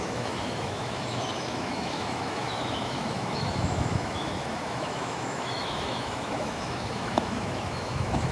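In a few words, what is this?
bird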